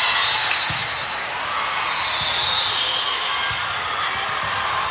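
Dull thuds of volleyballs hitting a hardwood gym floor, about one a second, over a steady murmur of voices in a large, echoing gym hall.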